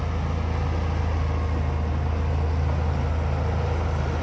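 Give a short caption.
Crawler bulldozer's diesel engine running steadily under load as the blade pushes dirt, a deep steady hum throughout.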